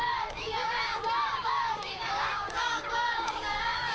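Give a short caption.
A crowd of children shouting and shrieking together, a continuous loud mass of overlapping young voices.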